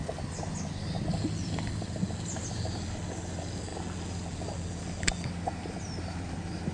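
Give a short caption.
Hot grey mud in a volcanic mud pot bubbling, with many small irregular plops and pops as gas bubbles burst at the surface.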